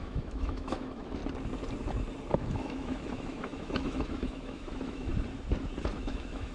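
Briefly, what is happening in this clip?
Mountain bike riding over a rough trail: an irregular rattle and clatter of knocks from the bike, over a heavy rumble of tyres and wind on the microphone, with a faint steady buzz underneath.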